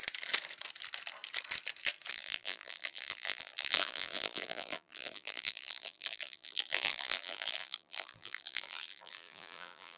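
Trading-card pack wrapper crinkling as cards are pulled out and slid through the hands, a dense run of small crackles and clicks that thins out near the end.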